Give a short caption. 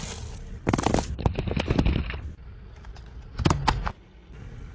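Car tyre rolling over and crushing a series of objects, including bags of crunchy snacks and plastic toys. It comes as a string of separate bursts of crunching, crackling and sharp cracks, with short pauses between them.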